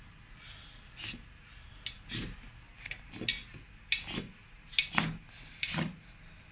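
Kitchen knife cutting slits through rolled dough, its blade tapping and scraping on a plastic cutting board in a series of short strokes.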